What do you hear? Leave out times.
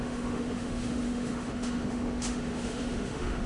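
Yamaha EF2800iSE inverter generator running steadily with a constant hum.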